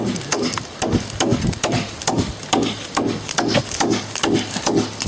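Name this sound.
hand tool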